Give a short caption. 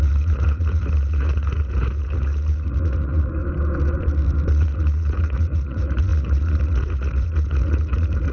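Steady low wind buffeting and rolling rumble on the microphone of a camera riding along on a mountain bike, with scattered clicks and rattles from the bike over the road surface.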